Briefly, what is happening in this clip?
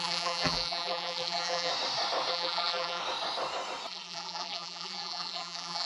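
OO gauge model goods train rolling past close by: small wagon wheels clicking in a regular rhythm over the track, over a steady hiss.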